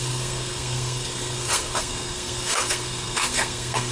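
Black protective gloves, sticky with expanding foam, being pulled off the hands: a handful of short sharp snaps and crackles, the loudest a little under three seconds in, over a low steady hum.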